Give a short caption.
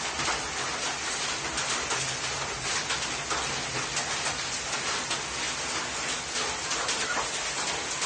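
Hailstorm: heavy rain and hailstones falling, a steady hiss dense with small impacts.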